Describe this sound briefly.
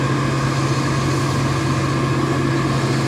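Steady droning hum of a motor-driven air blower running without change.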